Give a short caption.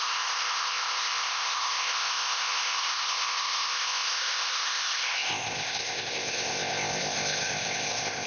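Thin high-pressure water jet from a small copper aspirator nozzle spraying into a plastic barrel: a loud, steady hiss.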